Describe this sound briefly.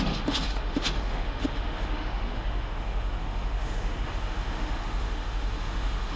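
Old diesel engine on a tank trailer being started while cold.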